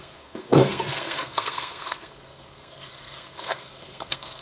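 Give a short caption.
Leather handwork on a stone slab.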